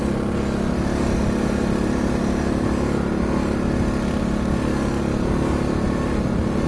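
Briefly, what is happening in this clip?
ATV engine running steadily while riding along a snowy trail.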